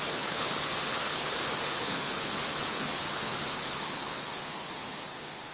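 Loud, steady rush of airflow over the onboard camera's microphone on an Easy Glider Pro RC glider in flight, a hiss with no motor tone, easing slightly near the end.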